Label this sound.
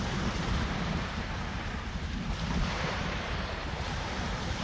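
wind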